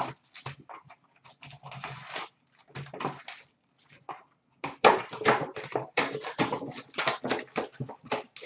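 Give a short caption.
Foil wrappers of 2019-20 Upper Deck hockey card packs being torn open and crumpled, crinkling in many short, irregular bursts.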